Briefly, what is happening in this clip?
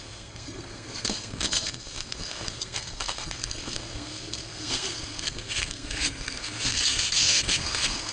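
Scattered light metal clicks and knocks as a transfer case is slid onto the back of a transmission and seated against its freshly sealed gasket.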